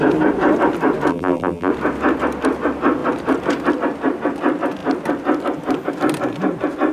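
Garden-scale model train running past on its outdoor track, with a rapid, even beat of about five pulses a second that slowly fades.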